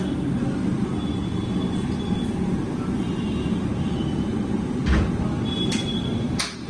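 Steady low roar of the burner under a large aluminium steamer, with a heavy thump and then two sharper metal knocks about five to six seconds in as a steamer section is set in place.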